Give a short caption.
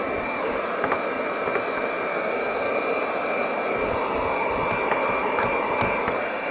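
Piranha PVC-4004 12-volt handheld car vacuum cleaner running steadily with a high whine, its nozzle pressed into the floor carpet, sucking up caked dust and grit with a few small clicks.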